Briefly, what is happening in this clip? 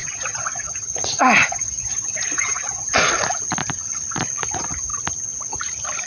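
Water splashing and sloshing in irregular bursts as a person wades and swims through fast-flowing muddy floodwater.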